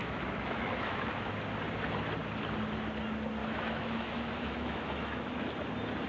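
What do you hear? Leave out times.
A boat's engine running steadily with a low hum, under a constant rush of wind and water, heard from aboard the moving boat.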